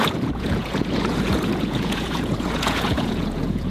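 A short splash as a smallmouth bass is let go into the lake at the water's edge, followed by steady wind rumbling on the microphone over small waves lapping at the rocky shore.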